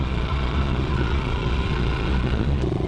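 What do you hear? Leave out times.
Motorcycle engine running as the bike is ridden along.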